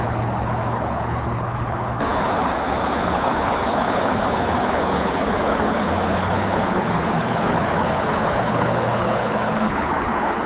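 Steady outdoor background noise with a low hum, like distant road traffic, which shifts abruptly to a brighter hiss about two seconds in.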